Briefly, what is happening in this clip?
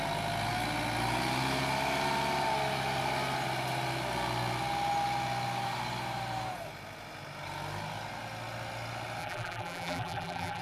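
Kubota tractor's diesel engine working under load while grading soil, its revs rising and falling in two long surges, with a gliding whine above the engine note.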